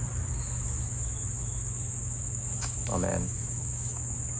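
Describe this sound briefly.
Steady, unbroken high-pitched chorus of insects such as crickets, with a low hum underneath.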